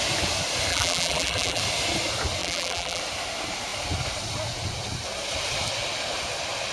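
Surf washing in and breaking around rocks at the shoreline, a steady rushing hiss, with irregular low buffeting of wind on the microphone underneath.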